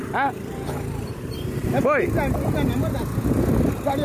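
Steady low rumble and road noise of a moving vehicle that carries the microphone, with a few short spoken words over it.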